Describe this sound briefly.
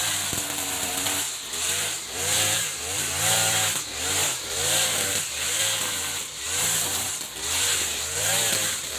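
Echo RM435 40cc two-stroke brush cutter with a nylon line head, cutting thick grass at high throttle.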